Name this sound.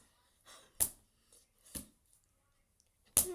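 slime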